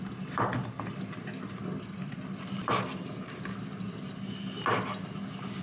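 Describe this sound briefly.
Kitchen knife cutting an onion on a wooden cutting board.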